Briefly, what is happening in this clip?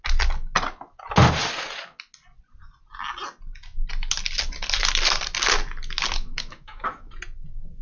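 Hands handling a cardboard Panini Mosaic basketball hobby box and tearing open its foil card packs: irregular crinkling and tearing of foil wrappers and cardboard.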